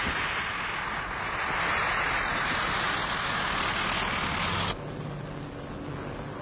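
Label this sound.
aircraft engine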